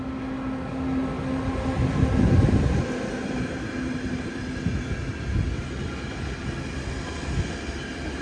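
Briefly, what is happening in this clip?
A freight train of tank wagons hauled by a Siemens Vectron electric locomotive passes at close range.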